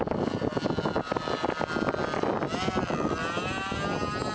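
Radio-controlled airplane's motor and propeller whining overhead. The pitch wavers up and down and drops near the end as the plane passes. For the first couple of seconds the whine is buried under choppy wind noise on the microphone.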